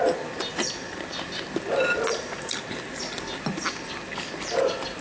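Close-up eating sounds: chewing and sucking on spicy shell-on prawns and chicken feet, with wet smacks and clicks of the mouth and a few louder slurps.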